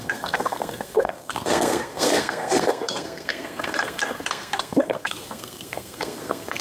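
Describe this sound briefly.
Close-up eating sounds: a mouthful of braised pork knuckle and rice being bitten, chewed and slurped, with sharp wet mouth clicks, and chopsticks tapping the metal bowl.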